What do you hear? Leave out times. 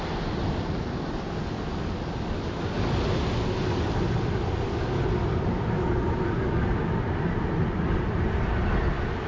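Wind buffeting the microphone in heavy rain, with Blackpool's illuminated boat tram passing on the promenade tramway.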